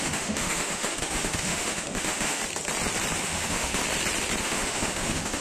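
A string of firecrackers going off, a rapid, unbroken run of sharp bangs.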